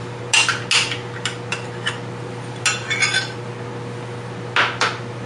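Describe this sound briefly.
Metal spoon clinking and scraping against a yogurt tub and a glass mixing bowl while yogurt is scooped out: about a dozen short, sharp taps at irregular intervals, with a faint steady hum underneath.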